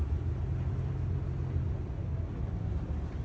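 Boat engine running with a steady low drone under an even rush of noise; a single short knock near the end.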